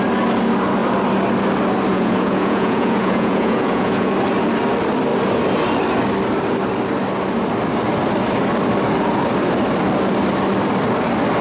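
Shinkansen train running: a steady rumble of running noise with a low, even hum underneath.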